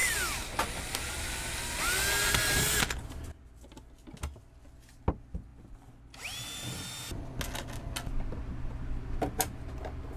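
Cordless drill drilling holes in a wooden cabinet door for new knobs: one run of about three seconds at the start, its pitch dipping and then climbing, and a shorter run about six seconds in that rises to a higher whine. After that come light clicks and knocks as a knob is fitted, with one sharp knock near the end.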